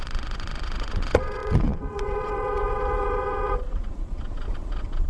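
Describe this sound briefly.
Car heard from inside the cabin, its engine and road rumble steady.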